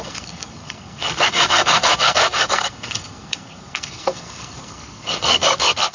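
Hand saw cutting through a dead branch in two quick runs of rapid back-and-forth strokes, one about a second in and one near the end, with a few single knocks between.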